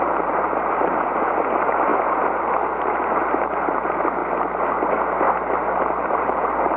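An audience applauding steadily, a dense, unbroken clatter of many hands clapping.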